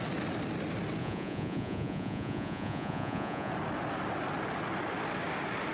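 Sea waves breaking and washing up over a cobble beach: a steady rushing noise.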